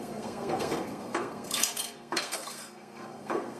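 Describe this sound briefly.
Dishes and cutlery clinking and knocking during kitchen food preparation.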